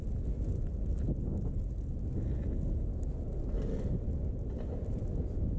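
Blizzard wind buffeting the microphone: a loud, steady low rumble that rises and falls with the gusts.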